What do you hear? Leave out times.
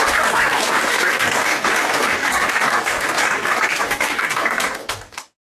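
Audience applauding, a dense patter of many hands clapping.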